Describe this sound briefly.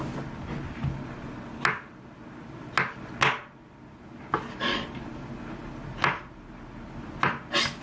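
Chef's knife chopping garlic cloves on a wooden cutting board.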